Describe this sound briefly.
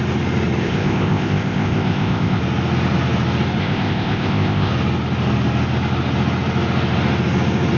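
Sonalika DI-50 RX diesel tractor engine running steadily under way, heard from the driver's seat.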